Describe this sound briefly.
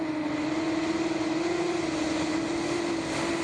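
Racing quadcopter's brushless motors and propellers whining, heard close up from a camera on its own frame.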